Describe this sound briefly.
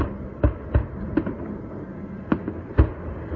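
Aerial fireworks bursting.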